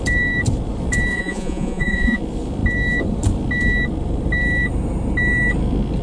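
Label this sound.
reversing beeper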